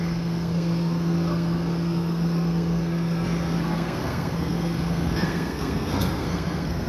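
Heavy diesel machinery running with a steady low hum, and a single knock near the end.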